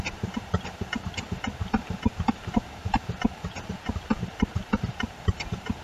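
Irregular clicking of a computer mouse and keyboard, a few sharp clicks a second, some louder than others.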